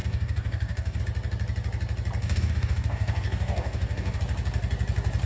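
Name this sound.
ATV engine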